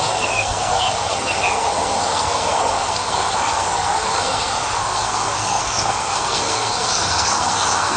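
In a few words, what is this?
horse hooves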